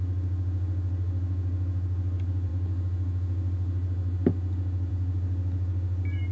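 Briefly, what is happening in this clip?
Steady low hum of room noise, with a few sharp clicks.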